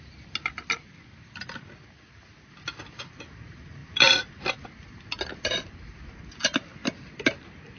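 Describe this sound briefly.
Metal screw lids being put on and turned onto glass jars packed with raw beef: many sharp clinks and clicks of metal on glass, with a few short scraping turns. Before that, quieter handling of the jars and meat.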